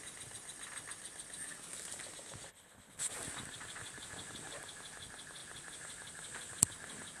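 Small homemade Stirling engine with a brass-tube piston and test-tube hot cylinder running, making a rapid, even ticking several times a second as the car rolls. A single sharp click about six and a half seconds in.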